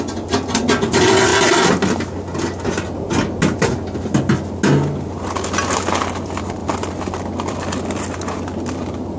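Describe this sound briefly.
Handling noise from a thin-walled metal tent stove and its pipe sections being moved on a tent groundsheet.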